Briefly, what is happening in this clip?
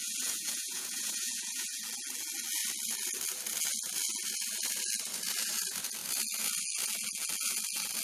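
MIG welder arc crackling in a dense, rapid stream as it welds exhaust tubing.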